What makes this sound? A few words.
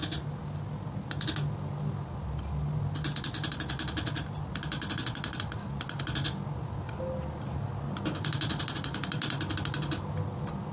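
palette knife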